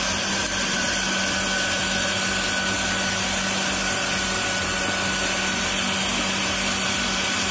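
Electric food processor (chopper) running at a steady speed, grinding a chicken meatball paste: a constant high motor whine over the whirring rush of the blade.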